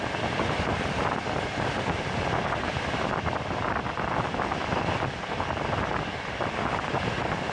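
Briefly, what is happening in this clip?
Freight train of Facs ballast hopper wagons rolling past: a steady rumble of steel wheels on the rails, broken by rapid clacks as the wheels cross the rail joints.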